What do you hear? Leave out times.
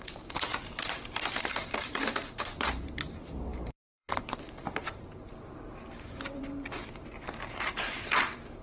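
Paper rustling and tearing as a sealed paper mailer envelope is ripped open along its tear strip and the paper leaflets inside are pulled out and handled.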